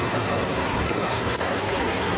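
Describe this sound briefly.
Heavy rain pouring steadily onto a tiled courtyard and foliage.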